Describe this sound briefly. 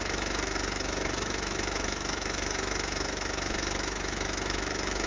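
An engine idling steadily, with a fast, even knocking pulse.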